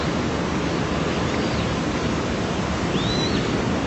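Outdoor background: a steady noisy hiss, with a few faint, short, high bird chirps arching up and down, about every couple of seconds.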